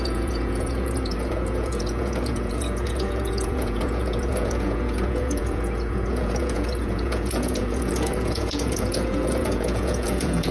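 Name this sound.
water faucet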